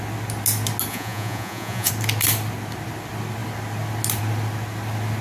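Sharp metallic clicks of a Philippine-made .22 Magnum revolver's action as the hammer is cocked: about five clicks spread out, the loudest a double click about two and a half seconds in. A steady low hum runs underneath.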